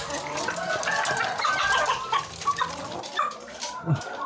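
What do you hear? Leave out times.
Caged laying hens clucking, many overlapping calls from several birds at once, with sharp clicks of beaks pecking feed from a metal trough.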